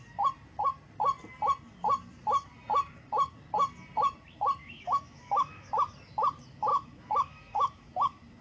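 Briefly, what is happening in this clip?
White-breasted waterhen calling.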